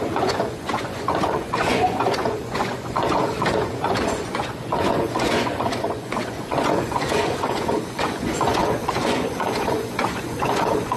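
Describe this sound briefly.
Klein Twin four-stroke twin-cylinder gas engine (National Transit Pump & Machine Co., circa 1912) running slowly, its valve gear and cam mechanism clattering and clicking steadily.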